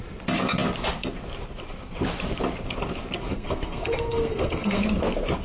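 Scattered light metallic clicks and clinks from a hand ratchet and bolts being worked into a steel tailgate bracket, in short irregular bursts.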